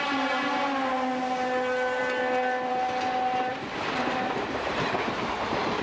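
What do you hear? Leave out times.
A locomotive horn sounding as an express train passes close by at speed, its pitch dropping as it goes past.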